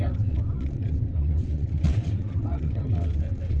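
Passenger train running, heard from inside the coach: a steady low rumble of wheels on rails, with a single sharp clack about two seconds in as a wheel crosses a rail joint.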